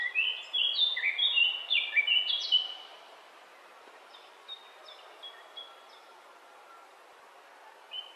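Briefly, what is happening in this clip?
Birdsong: quick series of short chirping notes in three bouts, with faint hiss between them.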